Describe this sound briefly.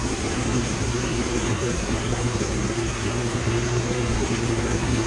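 Paint spray booth's ventilation fans running: a steady drone with a constant low hum and a faint high whine.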